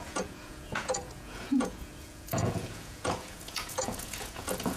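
Light clicks and taps from someone moving about a kitchen, coming unevenly at about two or three a second, with one louder knock about two and a half seconds in.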